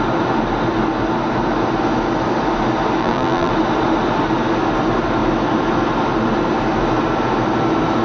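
Steady in-flight noise inside a fighter jet's cockpit, the engine and rushing air making an even, unchanging drone.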